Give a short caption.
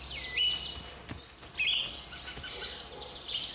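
Several birds singing and calling together: a mix of quick falling whistles, chirps and short repeated notes.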